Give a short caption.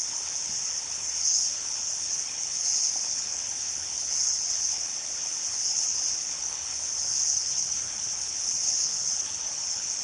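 Steady, high-pitched chorus of forest insects.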